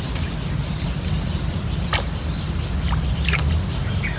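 Steady high-pitched drone of insects, crickets or cicadas, with a few faint short ticks in the middle.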